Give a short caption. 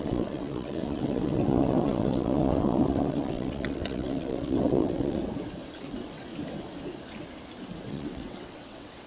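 Thunder rumbling over steady rain.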